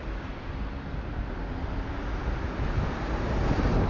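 City street traffic noise with wind buffeting the microphone, growing louder about three seconds in.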